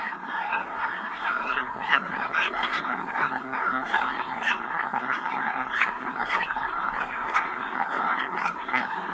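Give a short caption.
A large flock of geese, Ross's geese among them, calling all at once in a dense, continuous chorus of overlapping honks and yelps.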